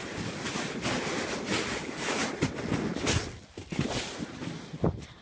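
Sled sliding fast down a snowy slope: a loud rushing hiss of snow under the sled, with scattered knocks as it bumps along, dying away about four seconds in as it slows; a single thump near the end.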